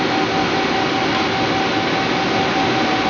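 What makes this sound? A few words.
CNC lathe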